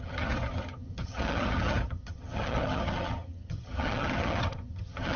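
Motorized rotating display turntable running, a mechanical whirring, rubbing noise that swells and dips in a regular cycle about every second and a half over a low hum.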